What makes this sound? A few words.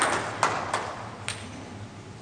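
table tennis ball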